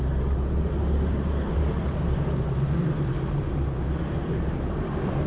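Four-wheel-drive vehicle's engine running steadily at low speed in four-wheel drive as it crawls over a rough stony track, with a low drone and a constant noise of tyres on the stones, heard through a camera held out of the side window.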